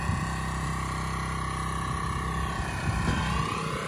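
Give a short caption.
Engine of an 8-horsepower Iseki walk-behind bed-forming machine running steadily.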